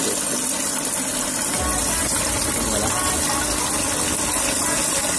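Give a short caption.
Pumped water pouring in a steady stream from a PVC return pipe into a hydroponic reservoir tank, splashing into the water surface.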